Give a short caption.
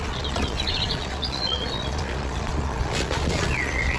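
Garden ambience.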